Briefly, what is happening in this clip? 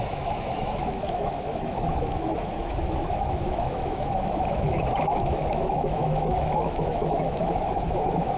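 Scuba diver's breathing heard underwater through the camera housing.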